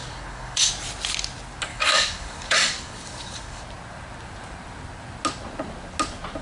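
Metal tool clicks and knocks as a torque wrench and deep socket are handled and fitted onto the fuel pump. The loudest knock comes about two and a half seconds in. Near the end there are a few lighter clicks as the wrench is pulled to 40 foot-pounds.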